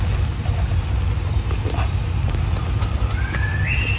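Steady, high-pitched drone of forest insects over a constant low rumble. Near the end comes a brief, thin, high call that rises in steps.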